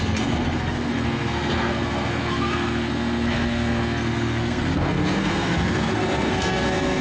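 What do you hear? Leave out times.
Garbage truck engine idling.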